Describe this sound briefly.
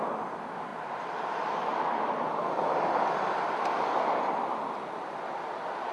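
Road traffic.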